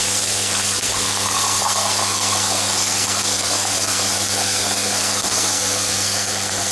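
Red wine streaming from copper pipe spouts into wine glasses, a steady pouring and splashing. There is a single click about five and a half seconds in.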